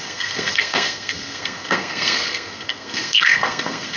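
Two people kissing: a few soft lip smacks and a breath, with the loudest smack near the end.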